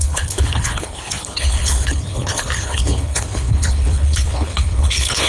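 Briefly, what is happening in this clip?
Pieces of fried rat meat being dipped in chili sauce on a ceramic plate and eaten: many small scattered clicks and taps over a low steady rumble.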